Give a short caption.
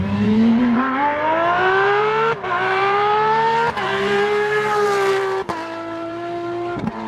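Porsche 997 GT3 rally cars' flat-six engines revving hard, their pitch climbing and dropping repeatedly as they shift through the gears.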